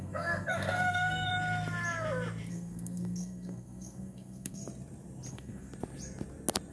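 A rooster crowing once: a short first note, then a long held call that falls in pitch at the end. A pair of sharp clicks follows near the end, over a steady low hum.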